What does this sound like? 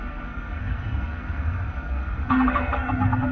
Soundscapes > Urban
AMBUrbn-Contact Mic Cell Phone Tower SoAM Sound of Solid and Gaseous Pt 1
contact, phone, technica, telephone